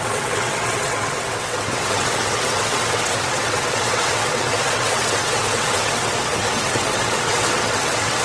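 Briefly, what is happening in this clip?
River pusher tug's diesel engines running steadily, with the rushing hiss of its propeller wash churning the water at the stern.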